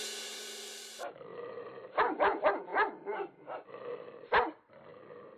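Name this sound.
dog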